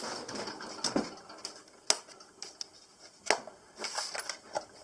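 Tools and small metal parts clattering as they are put away in a metal tool chest: scattered clicks and taps, with two sharper knocks about two seconds and three and a half seconds in.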